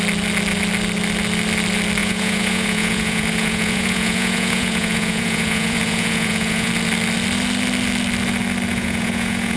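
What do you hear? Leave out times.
QX450 quadcopter's electric motors and propellers humming steadily, heard close up from the onboard camera.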